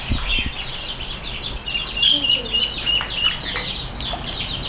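Ducklings peeping: a steady stream of short, high-pitched calls, several a second, with a few low knocks near the start.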